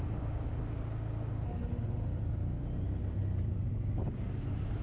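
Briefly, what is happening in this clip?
Small motorcycle's engine running steadily while riding through city traffic, heard from the rider's seat.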